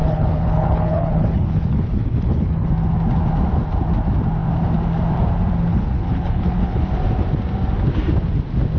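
Mazda MX-5 NC's swapped-in 2.5-litre engine pulling at steady, high revs on track. It is heard from inside the open-topped cabin over heavy wind rush.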